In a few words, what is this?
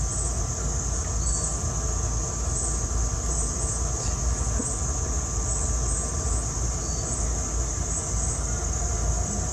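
crickets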